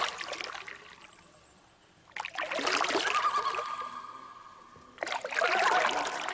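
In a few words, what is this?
water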